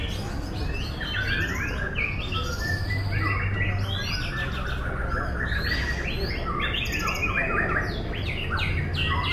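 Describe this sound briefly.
White-rumped shamas (murai batu) singing in competition: a dense, unbroken jumble of varied whistles, trills and chirps, several birds overlapping.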